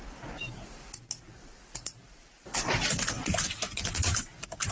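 Typing on a computer keyboard: two single keystrokes, then a fast run of keystrokes lasting about three seconds.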